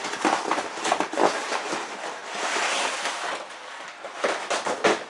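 Cardboard packaging crackling and rustling as a telescopic pole in a fabric carry bag is pulled out of it, with a longer sliding rustle about halfway through and sharp crackles near the end.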